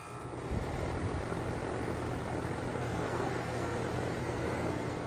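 Outdoor central air conditioner condenser unit starting up for a test run after its swapped common wiring was corrected and its capacitor replaced: a rising whine as it spins up, a thump about half a second in, then a steady electrical hum under an even rush of fan air.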